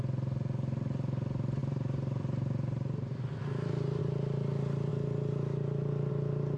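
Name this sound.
motorcycle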